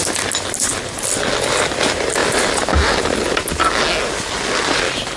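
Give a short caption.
Clicks and clinks of a whisky bottle and a glass being handled.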